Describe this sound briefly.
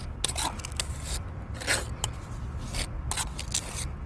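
Steel tuck pointer scraping across a steel finish trowel and pushing fresh mortar into a brick bed joint: a run of short, irregular scrapes.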